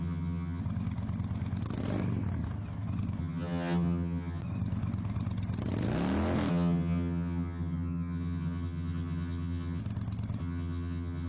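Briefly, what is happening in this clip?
Indian Chieftain's V-twin engine breathing through Cobra 4-inch slip-on mufflers.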